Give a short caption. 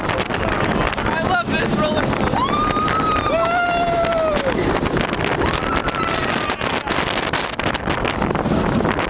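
Wind buffeting the microphone and the rumble of the Goliath steel hypercoaster's train running through its course, with riders letting out long rising-and-falling yells several times.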